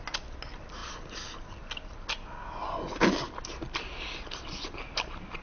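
Close-up mouth sounds of a man chewing a spoonful of rice mixed with kimchi stew, wet smacks and scattered sharp clicks, with one short falling sound about three seconds in.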